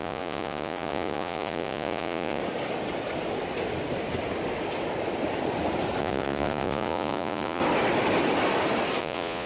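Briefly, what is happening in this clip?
Ocean surf breaking and washing up a sandy beach.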